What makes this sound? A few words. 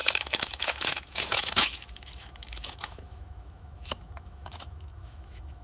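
foil wrapper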